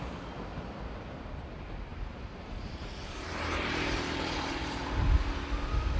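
Railway noise on station tracks: a steady low rumble that swells about three and a half seconds in into a louder rushing sound, with a couple of heavy clunks near the end.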